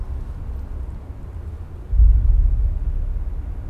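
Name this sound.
laughter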